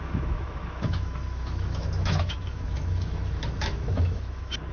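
Heavy diesel machinery engine running with a low steady drone, with several sharp knocks and clanks about halfway through, as a tractor is loaded onto a wooden flatbed trailer.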